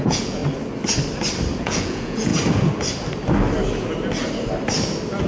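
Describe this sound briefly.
Ground-and-pound punches landing on a downed fighter as a series of short dull thuds, under shouting voices from the crowd and corners.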